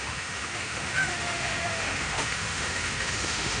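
Steady, even crunching noise of footsteps on a gravel garden path, with a faint thin tone from a distant voice briefly about a second in.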